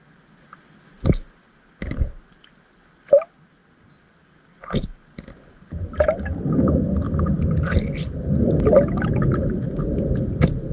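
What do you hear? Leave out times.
Underwater sound through a submerged camera housing: scattered sharp clicks and knocks.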